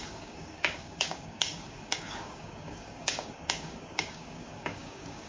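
Wooden spatula knocking and scraping against a nonstick wok while stirring diced carrot and chayote: about ten sharp taps at uneven intervals.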